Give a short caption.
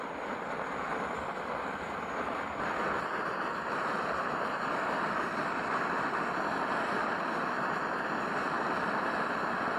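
Liquid-fuel camping stove with a built-in tank, just lit and burning with a steady, loud hiss.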